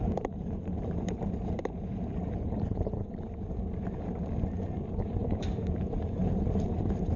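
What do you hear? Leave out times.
Mountain bike ridden fast over a dirt trail: a steady low rumble of tyres and air on the camera's microphone, with scattered clicks and knocks from the bike rattling over bumps.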